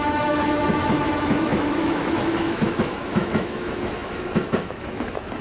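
Commuter train running along the track, its wheels clacking irregularly over the rails under a steady pitched tone that fades away over the last couple of seconds.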